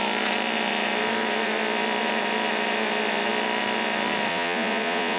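Engine running steadily at an even pitch, with no revving or changes.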